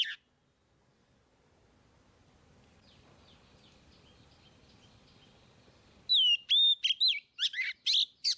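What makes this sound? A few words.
bird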